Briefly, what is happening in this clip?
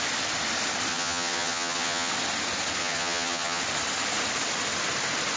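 Waterfall pouring: a steady, even rush of falling water.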